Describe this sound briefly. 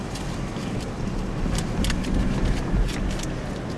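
Car being driven, heard from inside the cabin.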